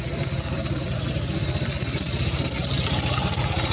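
A motor engine idling with a steady low throb, and faint high-pitched chirps above it.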